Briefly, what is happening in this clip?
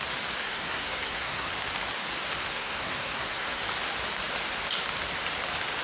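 Steady medium tropical rain falling on a roof of dried leaves, with a few louder single drops ticking here and there.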